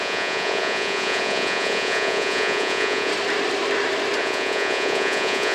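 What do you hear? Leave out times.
Lionel O gauge model trains running on three-rail metal track: a steady mechanical whirring of motors, gears and wheels on the rails.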